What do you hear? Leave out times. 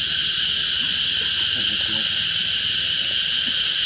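Steady high-pitched drone of an insect chorus that holds the same level throughout, with faint soft rustles and taps in dry leaves underneath.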